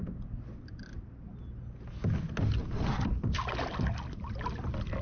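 Water splashing at a kayak's side as a hooked largemouth bass thrashes at the surface while it is brought in. The first two seconds are fairly quiet, then irregular splashing starts about two seconds in and carries on.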